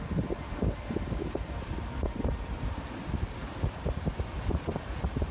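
Wind buffeting the microphone: an uneven low rumble broken by frequent short, irregular pops.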